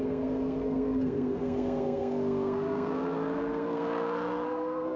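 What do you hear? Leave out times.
Sport motorcycle engine accelerating.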